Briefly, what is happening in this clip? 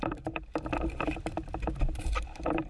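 Underwater sound picked up through an action camera's waterproof housing.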